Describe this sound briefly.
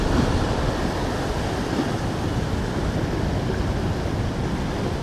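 Heavy ocean surf churning and washing over rocks close by, with wind buffeting the microphone.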